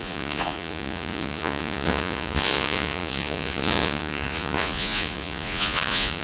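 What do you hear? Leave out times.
Oven door of a white gas range being shut and handled.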